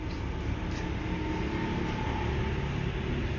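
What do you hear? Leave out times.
Steady low rumble of street traffic.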